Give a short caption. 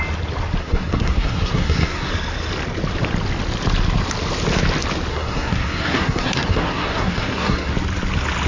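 Wind on the microphone and waves washing over the rocks at the shore, over a steady low hum.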